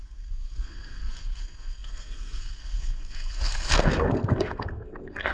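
Boat's outboard motor idling in neutral under sloshing water along the hull; about three and a half seconds in, a loud splash as a diver goes over the side into the sea, then churning, bubbling water.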